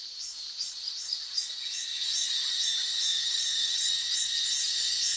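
Summer insects calling in a forest: a high repeating pulsed call, about three strokes a second, over a steady high-pitched drone.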